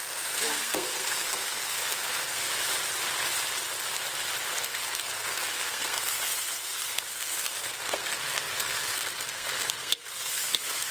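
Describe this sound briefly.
Beef kidney and bell peppers sizzling in a hot wok as they are stir-fried, with a metal spatula scraping and clicking against the wok again and again.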